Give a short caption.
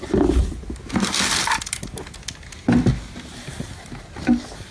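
Unboxing handling noise.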